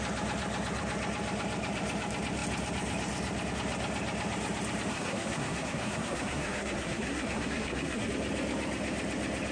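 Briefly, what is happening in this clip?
1972 Ford F-350 wrecker's engine idling steadily.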